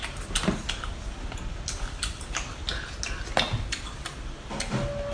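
Eating cooked lobster: irregular sharp clicks and small crackles of shell being handled and bitten, with wet mouth sounds. A steady single tone starts near the end.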